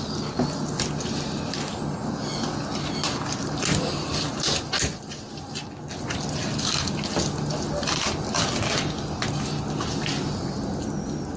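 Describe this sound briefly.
Long knife cutting through a golden trevally's flesh along the backbone and over the rib bones: irregular scraping and crunching clicks, with now and then a sharp knock of the blade on the cutting board.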